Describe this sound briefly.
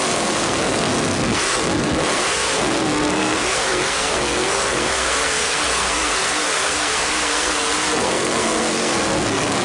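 Dirt late model race car's V8 engine running hard at full racing speed, heard loud from inside the cockpit.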